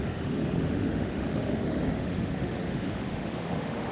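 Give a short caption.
Ocean surf breaking, mixed with wind buffeting the microphone.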